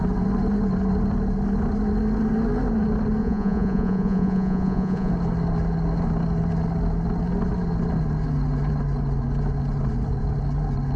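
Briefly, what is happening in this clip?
Junior sprint car's engine heard from the cockpit, running at low, slightly wavering revs at slow pace speed.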